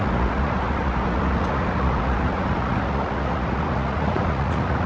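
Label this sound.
breaker bar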